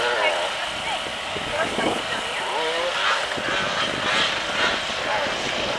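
Distant off-road motorcycle engine droning, its pitch rising and falling as the rider works the throttle.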